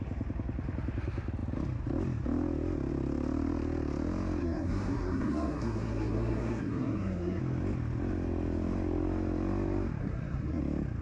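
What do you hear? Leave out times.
KTM SX-F 250 four-stroke single-cylinder motocross engine being ridden hard, its revs rising and falling over and over as the rider accelerates and shifts along a dirt track, with rattling from the bike.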